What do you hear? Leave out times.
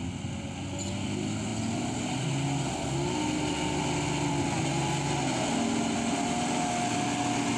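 Mitsubishi truck's diesel engine labouring as the truck crawls along a rutted dirt road and passes close by, its pitch rising and falling several times as it pulls through the ruts.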